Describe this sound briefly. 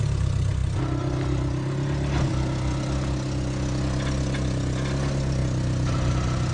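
One-ton Geo Tracker's engine running steadily at low revs as it crawls slowly over rock.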